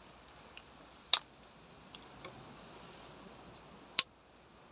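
Steady hiss of wind and sea, broken by two sharp clicks: one about a second in and one about four seconds in.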